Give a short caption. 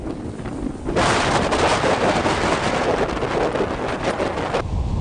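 Strong, gusty storm wind hitting the microphone.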